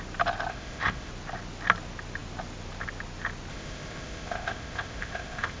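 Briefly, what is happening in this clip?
Eurasian siskin and Eurasian bullfinch pecking at and cracking sunflower seeds on a feeder tray.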